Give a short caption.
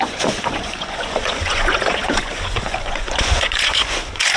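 Water splashing and sloshing around a boat, with many sharp knocks and clicks from gear being handled.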